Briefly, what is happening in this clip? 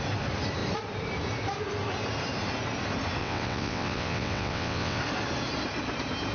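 Double-stack container well cars of a freight train rolling past, a steady rumble and rattle of steel wheels on the rails. High wheel-squeal tones slide down in pitch again and again as the cars go by.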